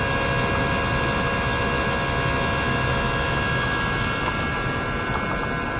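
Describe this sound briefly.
Steady hum of running ultrasonic lab equipment, an ultrasonic bath with a small water-circulation pump, carrying several steady tones.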